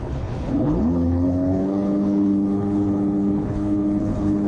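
Polaris personal watercraft's engine revs up about half a second in and then runs at a steady high pitch, with wind and water rushing underneath.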